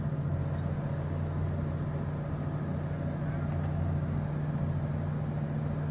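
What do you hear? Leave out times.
Heavy diesel engines of mobile cranes running steadily while hoisting a load.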